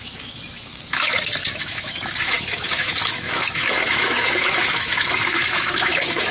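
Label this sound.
pouring oil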